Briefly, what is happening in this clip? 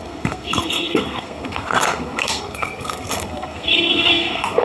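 A person eating mutton curry with rice and roti close to the microphone: irregular chewing, wet mouth clicks and crunching bites.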